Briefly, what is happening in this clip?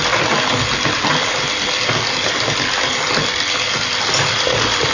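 Electric hand mixer running, its twin wire beaters whisking flour and whey into a smooth pancake batter in a plastic bowl.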